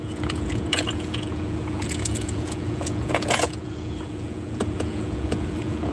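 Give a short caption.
Car interior noise.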